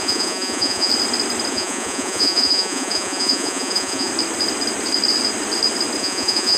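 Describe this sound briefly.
Insects chirring.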